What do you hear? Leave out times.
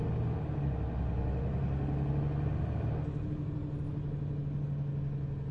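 Inside a city bus.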